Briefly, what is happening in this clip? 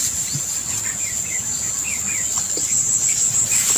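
Insects buzzing steadily at a high pitch, with a few faint bird chirps.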